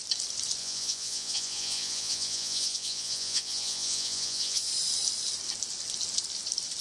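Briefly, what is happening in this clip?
Underwater sound picked up by a camera swimming through a kelp forest: a steady high crackling hiss full of fine clicks.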